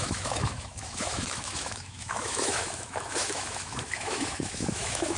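Feet wading through shallow river water, sloshing and splashing irregularly with each step.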